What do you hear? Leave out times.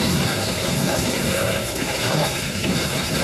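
Aquarium water churning and bubbling as DIY PVC venturis on a submersible pump's outlet draw in air and blow it into the tank: a steady rushing, splashing noise, the venturis pulling plenty of air now that their outlets have been reduced. A few short clicks come through on top.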